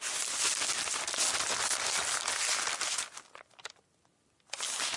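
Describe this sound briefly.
A sheet of newspaper being handled and crumpled.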